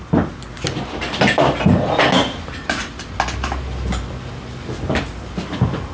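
Mechanical pencil drawing on paper laid on a tabletop: irregular clicks and knocks with brief scratchy stretches, loudest about one and a half to two and a half seconds in.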